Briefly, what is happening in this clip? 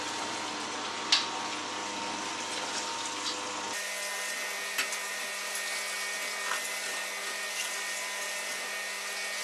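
Angel twin-gear stainless steel juicer pressing apples: a steady motor hum with scattered sharp cracks and clicks as apple pieces are pushed down the feed chute with the plunger.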